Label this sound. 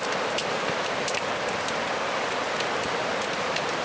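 wood fire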